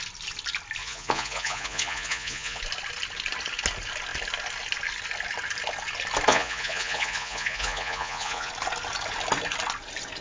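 Tap running steadily into a sink, water splashing over a chicken carcass being gutted beneath it, with a few brief knocks from handling.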